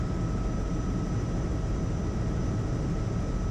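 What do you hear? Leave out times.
Helicopter in steady flight: a loud, even drone of rotor and engine with a steady high whine above it.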